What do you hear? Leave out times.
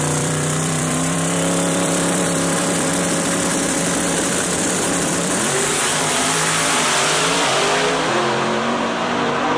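Twin-turbo Mustang drag car held at the starting line with a rapid crackle.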